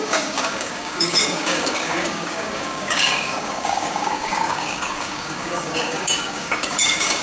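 Metal cutlery clinking and scraping against ceramic plates and a bowl as someone eats, with sharp clinks every second or so and a quick cluster of them near the end.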